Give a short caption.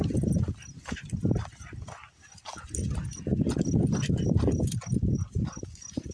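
Footsteps on a dry dirt trail.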